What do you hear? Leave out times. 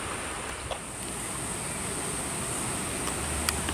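Steady outdoor background.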